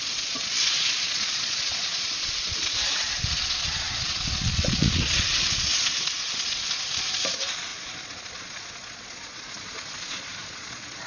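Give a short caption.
Masala-coated catfish pieces sizzling steadily in hot oil on a black iron griddle over a wood fire.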